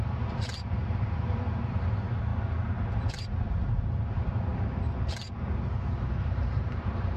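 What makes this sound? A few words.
wind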